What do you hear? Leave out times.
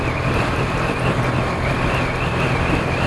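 Motorcycle engine running at road speed, heard through steady wind rush on a helmet-mounted camera.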